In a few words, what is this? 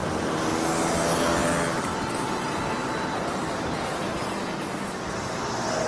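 traffic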